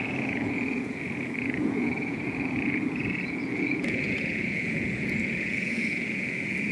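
Frogs in a flooded rice paddy calling in a dense, unbroken chorus, one high-pitched layer over a lower one.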